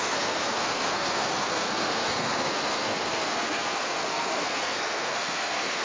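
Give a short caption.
Sea waves washing and breaking against shore rocks.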